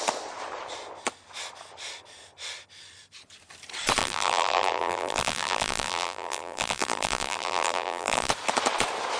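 Rifle fire in a night battle: scattered single shots and short bursts of two to four rounds. There is a near-quiet lull about two and a half to three and a half seconds in, then the shooting picks up again with bursts in close succession.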